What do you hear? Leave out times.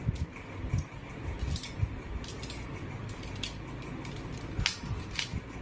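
Plastic mirror cube being turned by hand: irregular clicks and clacks of its layers, in short quick runs with pauses between, over a steady low hum.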